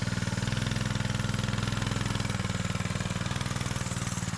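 Mini bike's 212cc single-cylinder four-stroke engine running steadily under throttle as the bike pulls away, backing off briefly near the end.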